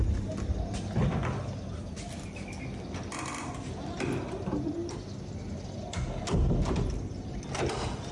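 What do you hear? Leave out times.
Rustling and clatter of a handheld camera being carried and handled while walking, with scattered knocks and thumps.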